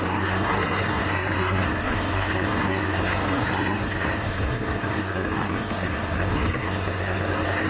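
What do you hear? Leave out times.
Vesta VA650X2 diesel-driven portable screw compressor and truck-mounted drilling rig running loud and steady while drilling with 400 psi air: a constant low diesel drone under a dense mechanical and air noise.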